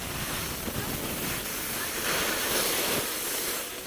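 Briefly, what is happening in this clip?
Snow bike's skis hissing and scraping over groomed snow while riding downhill, swelling in several surges as it carves, with wind rushing over the microphone.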